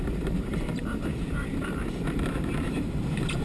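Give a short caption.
Luge cart wheels rolling on a concrete track: a steady low rumble with scattered small rattles, growing slightly louder as the cart picks up speed, with wind buffeting the microphone.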